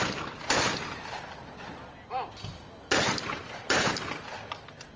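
12-gauge shotguns fired at skeet targets: two pairs of shots, the shots in each pair about two-thirds of a second apart, the pairs about two and a half seconds apart. A short shouted call comes just before the second pair.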